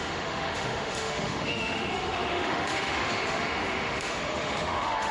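Badminton rally: rackets strike the shuttlecock with sharp clicks several times, with short squeaks of shoes on the court floor over a steady hall noise.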